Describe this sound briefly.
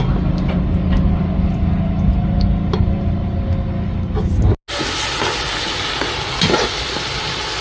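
Chopped tomatoes frying in hot oil in an aluminium pot.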